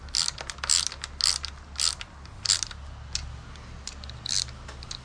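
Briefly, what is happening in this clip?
Hand ratchet clicking in quick runs as bolts on the engine's timing-belt components are snugged up by hand.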